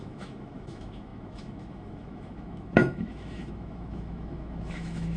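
A ceramic dinner plate set down on a hard tabletop about three seconds in: one sharp clink with a brief ring, and a smaller knock just after.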